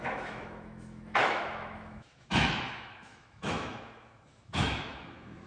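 Five heavy hits at an even beat of about one a second. Each starts sharply and rings out for most of a second, over a faint steady hum.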